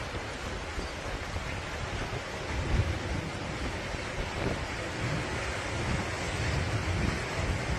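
Typhoon storm-surge waves crashing and washing over a breakwater, under strong wind that buffets the microphone with a heavy, gusty rumble. The noise is loudest about three seconds in.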